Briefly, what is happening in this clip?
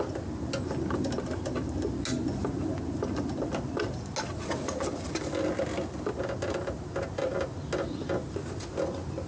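Irregular small clicks and light taps of hands working the fuel hose off the fuel pump on a Snapper riding mower's engine.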